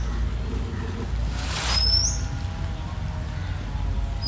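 A bird repeating one short, sharp, upward-sweeping call about every two seconds, with a brief soft hiss a little under two seconds in, over a low outdoor rumble.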